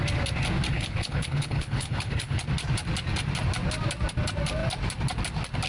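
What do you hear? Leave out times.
Raw eggs being beaten by hand in a steel bowl.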